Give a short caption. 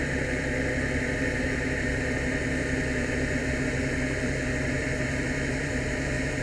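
An engine running steadily at constant speed, a low even hum that holds one pitch throughout.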